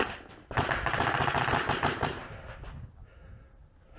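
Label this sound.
paintball marker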